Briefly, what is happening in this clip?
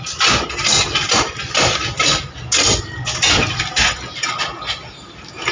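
Light metallic clicks and scrapes as a short piece of sheet-metal furring channel is squeezed and bent inward by hand over a PVC insert.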